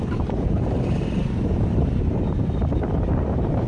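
Wind buffeting the camera's microphone while it moves outdoors, a steady loud low rumble.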